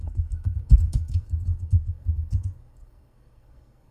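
Computer keyboard being typed on: a quick run of keystrokes that stops about three seconds in.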